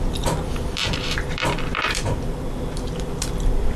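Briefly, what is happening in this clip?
Boiled lobster shell being cracked and picked apart by hand.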